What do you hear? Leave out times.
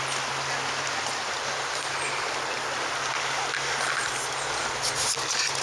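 Outdoor ambience.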